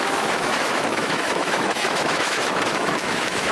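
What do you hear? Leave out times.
Scooter engine and drivetrain running at road speed with a steady whine.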